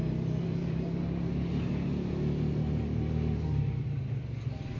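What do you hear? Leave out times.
A small vehicle engine running steadily while under way, with road noise.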